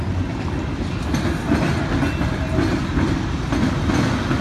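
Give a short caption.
Freight train of enclosed autorack cars rolling past, a steady low rumble of railcar wheels on the track.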